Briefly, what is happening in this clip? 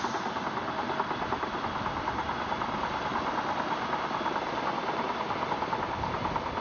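Shantui crawler bulldozer working: its diesel engine runs steadily under load while the steel tracks clatter as it pushes soil.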